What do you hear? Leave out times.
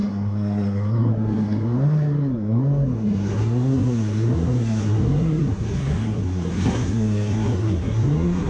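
Yamaha VX Deluxe personal watercraft engine running hard through the surf.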